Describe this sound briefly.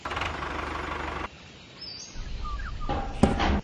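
A string of short clicks and knocks as a miniature toy hand pump is handled, with a few chirps.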